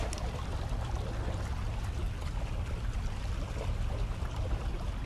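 Steady outdoor wind and water noise: a low wind rumble with bay water washing against the rocks of a jetty, and no distinct events.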